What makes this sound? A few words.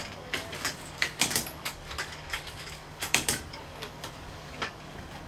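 tool clinks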